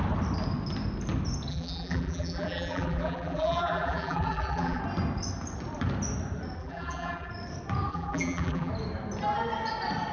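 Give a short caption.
Voices of spectators and players in a gymnasium, with a basketball bouncing on the hardwood court and short sharp strikes through the play.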